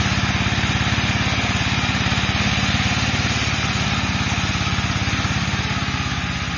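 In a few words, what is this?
mower engine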